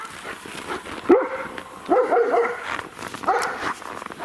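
Small dog yapping in short bursts of high barks, one or two at a time and then three in quick succession, set off by fireworks and firecrackers going off in the distance.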